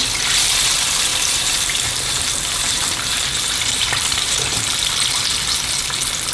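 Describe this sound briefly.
Battered chicken pieces deep-frying in hot oil.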